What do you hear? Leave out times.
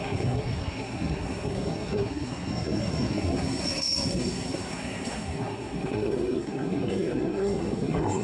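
ED4MK electric multiple unit running past at close range: a dense rumble with repeated wheel knocks over the rail joints.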